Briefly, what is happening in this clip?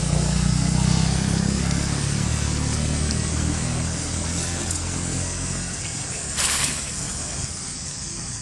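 Steady insect chirring in the treetops.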